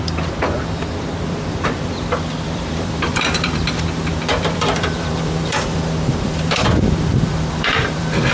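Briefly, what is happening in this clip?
Hand tools working a steel sheet-metal patch panel: scattered sharp metallic clicks and knocks as locking pliers grip and bend the folded edge.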